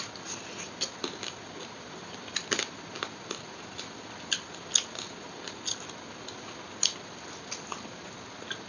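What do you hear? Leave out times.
A man eating rice and chicken curry by hand: irregular short, sharp wet clicks and smacks from chewing and from fingers mixing the food on a steel plate.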